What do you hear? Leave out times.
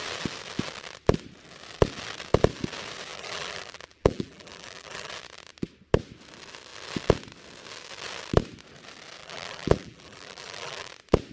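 A 31-shot, 25 mm fireworks cake (Lesli Showbrick Silver Crackle 31) firing shot after shot.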